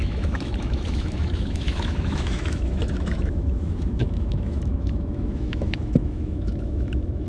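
Walleye splashing at the water's surface as it is landed beside the boat, over a steady low rumble of wind on the microphone. A single sharp knock about six seconds in.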